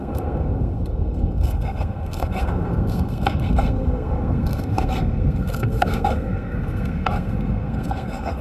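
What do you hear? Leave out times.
Chef's knife slicing a green sweet pepper on a plastic cutting board.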